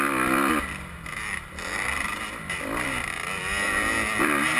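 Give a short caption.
Dirt bike engine heard from on board, revving up and down over and over as the throttle opens and closes, with knocks and rattles from the bike over rough ground.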